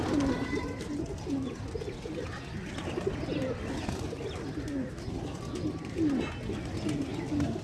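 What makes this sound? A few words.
pigeon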